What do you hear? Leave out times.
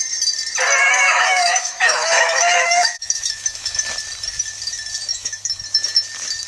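Beagles baying as they run a rabbit's track, in two bouts.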